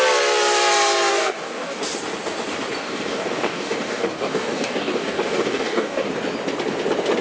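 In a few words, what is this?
steam train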